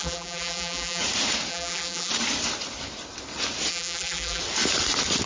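Dry bark crackling and a few sharp clicks as fingers pry a small veiled polypore off a dead pine trunk. Near the end, a denser run of crackling of dry leaves and twigs underfoot.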